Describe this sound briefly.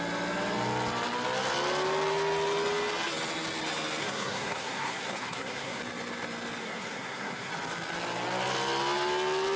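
Racing motorcycle engine heard from onboard the bike.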